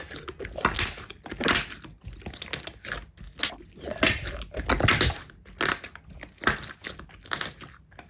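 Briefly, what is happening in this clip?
Thick slime mixed with small foam beads being squeezed and kneaded by hand.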